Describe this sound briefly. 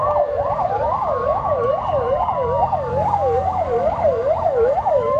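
A German fire engine's two-tone siren alternates steadily between a high and a low note.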